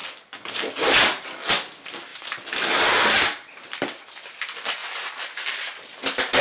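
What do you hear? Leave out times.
Scissors cutting and scraping along the packing tape and cardboard seam of a large shipping box, a long run of short scratching and snipping sounds.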